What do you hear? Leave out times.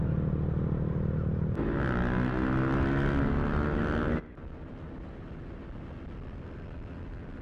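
Motorcycle engine running hard at highway speed with road and wind noise.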